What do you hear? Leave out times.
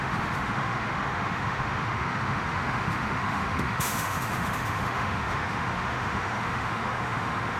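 Steady outdoor background noise with faint voices, broken by a few brief sharp clicks.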